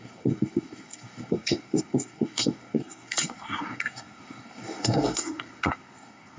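Felt-tip permanent marker writing on a plastic card sleeve: a quick, irregular run of short scratchy strokes. A little after three seconds there is a sharper click, then a brief rustle of plastic-sleeved cards being handled.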